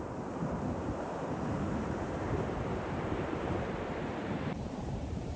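Surf washing up the beach, with wind buffeting the microphone; the higher hiss thins out about four and a half seconds in.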